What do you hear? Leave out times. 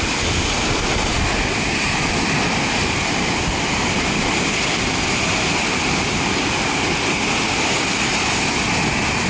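Rough Black Sea surf breaking and washing up a rocky sand beach in a steady rush of whitewater, with gusts of wind buffeting the microphone.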